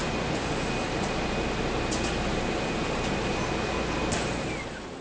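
Laboratory equipment running: a steady machine noise with a low rumble and a faint high whine that stops about four and a half seconds in. The noise fades away near the end.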